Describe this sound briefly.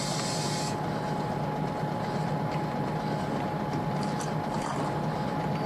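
Large diesel vehicles idling, a steady hum under a constant whine.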